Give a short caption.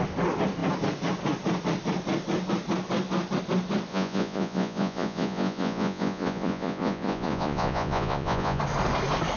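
Steam locomotive chuffing in fast, regular exhaust beats with steam hissing as it works a train.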